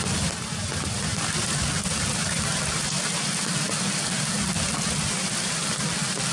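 Steady rain falling on tree foliage, with scattered sharp taps of drops striking leaves. A low rumble under the rain drops away less than half a second in.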